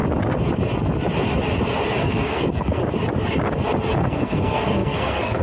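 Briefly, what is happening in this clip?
Local electric train running at speed, heard from on board: a steady rumble of wheels on the track, with wind buffeting the microphone.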